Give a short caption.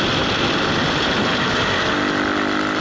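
Motorcycle engine under acceleration at road speed, its pitch climbing steadily in several long pulls that each break off suddenly at a gear change. A steady rush of wind on a helmet-mounted microphone runs underneath.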